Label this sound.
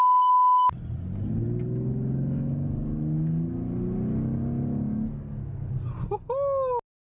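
truck engine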